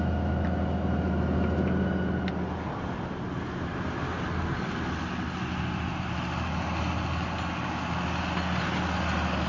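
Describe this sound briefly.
John Deere 7830 tractor's six-cylinder diesel engine running steadily under load while pulling a reversible plough through the soil.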